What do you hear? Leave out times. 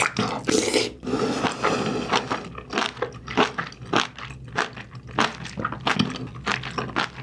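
Close-miked eating sounds: wet chewing, slurping and mouth smacks as braised kimchi and pork belly are eaten from a wooden spoon.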